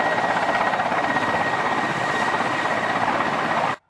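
Mil Mi-17 helicopter flying just above the ground: steady, loud rotor and turbine noise with a thin, constant high whine.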